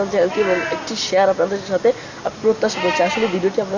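Speech only: a boy talking in Bengali.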